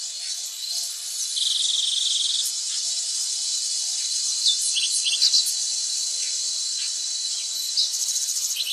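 A steady, high-pitched chorus of forest insects, with a few short bird chirps around the middle and near the end.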